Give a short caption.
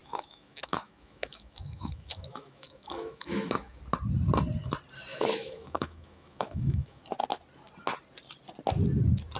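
Slate pencil being chewed close to a clip-on microphone: many sharp crunches and clicks as it breaks between the teeth.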